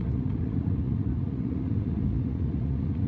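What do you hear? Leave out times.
Aircraft engines and airflow heard from inside the aircraft during the climb after takeoff: a loud, steady low rumble.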